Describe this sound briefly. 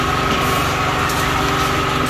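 Steady engine hum of an idling vehicle.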